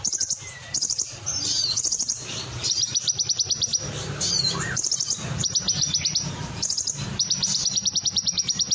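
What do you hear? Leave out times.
A caged male kolibri ninja sunbird singing.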